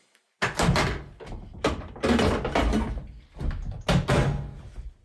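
A countertop microwave's door being worked: a series of knocks and clunks with rustling handling between them, and a sharp thunk about four seconds in, the loudest.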